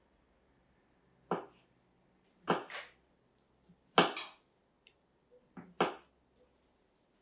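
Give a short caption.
Kitchen knife slicing white mushrooms.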